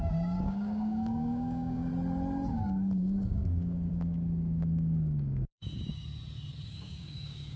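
Drift car's engine held high in the revs while sliding, with tyre skid noise under it, heard from inside the car. The engine pitch climbs for a couple of seconds, then drops in steps, and the sound cuts off about five and a half seconds in. A steady, quieter background with a thin high whine follows.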